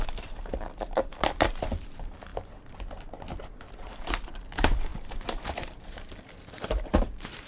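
Plastic wrapping on trading card boxes crinkling and tearing as it is pulled off by hand, in uneven crackles with a few sharper rips.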